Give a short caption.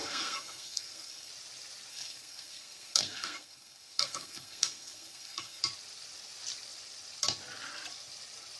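Almonds frying in a pot of hot oil with a steady sizzle.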